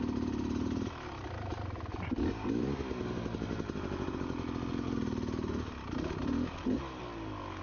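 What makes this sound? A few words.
dirt bike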